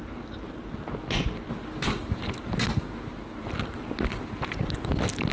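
A child chewing food close to a clip-on microphone: scattered short, wet mouth clicks and lip smacks, few at first and coming more often in the last couple of seconds.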